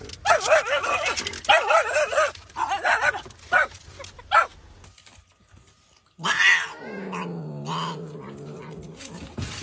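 A dog gives a quick run of short whining yelps, each bending up and down in pitch, for about five seconds. After a short pause, a cat makes a low, drawn-out growl that lasts about three seconds.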